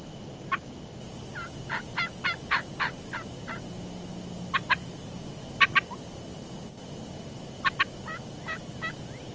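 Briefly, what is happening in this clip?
Turkey yelps and cuts: about five runs of short, sharp notes with pauses between them.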